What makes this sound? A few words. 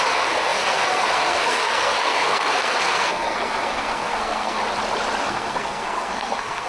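running water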